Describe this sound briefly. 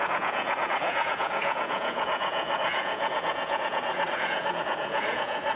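Model steam locomotive running on a layout.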